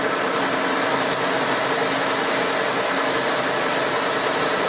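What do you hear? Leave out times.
Acme-Gridley RA6 six-spindle automatic screw machine running, a steady mechanical whir with several steady tones from its spindles and gearing.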